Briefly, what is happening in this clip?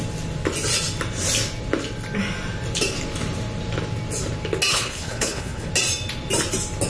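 Metal forks clinking and scraping against metal plates as two people eat noodles, with many short irregular clicks over a steady low hum.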